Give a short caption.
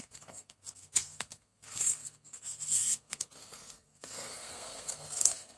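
Pokémon trading cards handled by hand: a run of soft clicks, scrapes and rustles as the cards are shuffled and moved.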